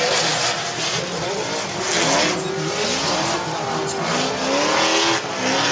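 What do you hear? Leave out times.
Drift cars in a tandem run, engines revving hard with pitches climbing and dropping over and over as they launch and slide through the corner, over a steady hiss of spinning, squealing tyres.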